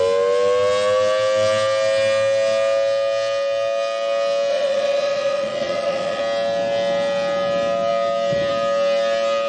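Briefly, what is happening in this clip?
Federal Signal Thunderbolt 1000T outdoor warning siren starting up.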